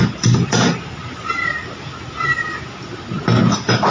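A metal spoon clinking and scraping against small steel cups as sand is spooned into water: a few sharp clinks near the start and a quicker run of them near the end. In the quiet between, two faint, short, high calls about a second apart.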